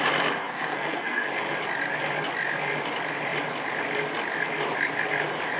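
Vertical milling machine running slowly, about 70 RPM, as two stacked slitting saws feed into a bicycle seat-tube binder to cut its slot, wet with cutting fluid. A steady machine hum with a higher cutting noise over it.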